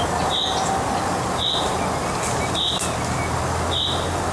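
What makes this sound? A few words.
bird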